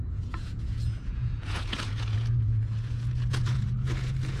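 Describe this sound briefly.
Packaging crinkling and rustling as it is handled, in scattered bursts.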